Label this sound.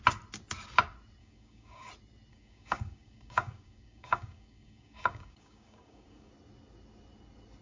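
knife chopping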